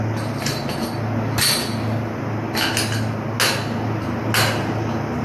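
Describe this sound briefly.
A metal wrench clinks against chrome wall-mounted water fittings as it grips and turns them, giving about seven sharp, irregularly spaced clicks. A steady low hum runs underneath.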